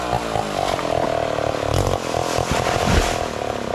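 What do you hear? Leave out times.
Two-stroke chainsaw let off from full throttle: the engine note falls from a high steady whine to an uneven idle.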